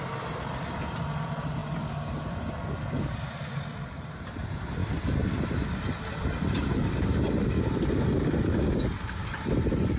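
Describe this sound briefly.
John Deere tractor engine running steadily while pulling a seed drill across a field.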